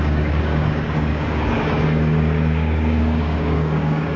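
An engine running steadily, with an even low drone over a haze of outdoor background noise.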